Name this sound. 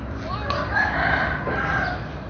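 rooster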